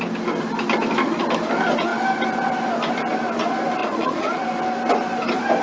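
Omron LD-90 autonomous mobile robot driving and turning: from about one and a half seconds in, a whine that steps up and down in pitch, over a steady low hum with scattered clicks.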